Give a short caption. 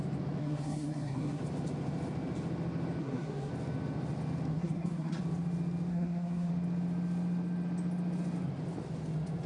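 KiHa 54 diesel railcar under way, heard from inside the car: the diesel engine drones steadily under power.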